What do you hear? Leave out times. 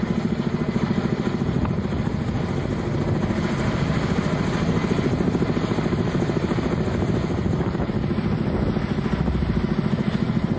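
Kamov Ka-32 coaxial-rotor helicopter hovering under load while it lifts a steel power pylon on a long line.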